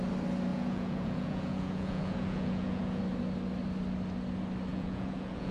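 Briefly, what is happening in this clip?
Case IH Axial-Flow combine running in the field, a steady diesel engine and threshing drone.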